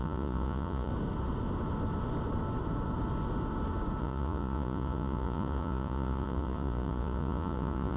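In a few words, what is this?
electric dirt bike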